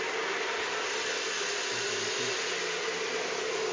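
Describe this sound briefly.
Large 1.4-metre box-type exhaust fan running: a loud, steady rush of air with a steady hum underneath.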